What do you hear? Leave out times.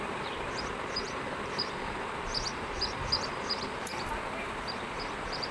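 Steady background hiss with many faint, short, high-pitched chirps scattered irregularly through it, and a couple of soft clicks.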